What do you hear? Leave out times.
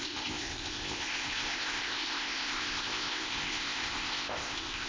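Red palm oil sizzling steadily in a large aluminium pot as dried fish is added to fry, with a few small clicks and a faint steady hum underneath.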